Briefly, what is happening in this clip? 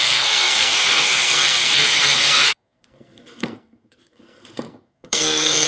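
Angle grinder cutting and grinding a metal headlight bracket, the motor whining steadily.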